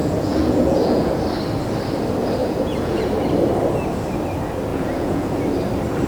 Rue de la Légion dHonneur, Saint-Denis, France - Jardin Pierre de Montreuil
This recording is one of a series of recording, mapping the changing soundscape around St Denis (Recorded with the on-board microphones of a Tascam DR-40).